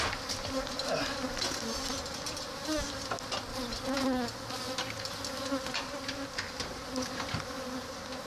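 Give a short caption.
A swarm of agitated, defensive Africanized honey bees buzzing close around the microphone, with scattered clicks.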